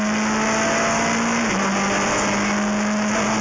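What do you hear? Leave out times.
Renault Clio III Cup race car's 2.0-litre four-cylinder engine at full throttle, heard loud from inside the cockpit. It runs near the top of its revs.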